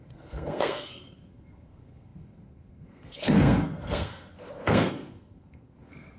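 Karate kata movements: a softer swish about half a second in, then sharp snaps of the cotton gi and thuds of bare feet landing on the mat, three hits between about three and a half and five seconds in, the first the loudest.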